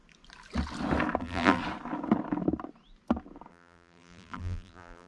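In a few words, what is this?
splashing water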